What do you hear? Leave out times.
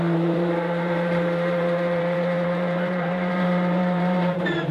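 Stinson L-1's radial engine being cranked on its starter during a failed start: a steady whine that climbs slightly in pitch.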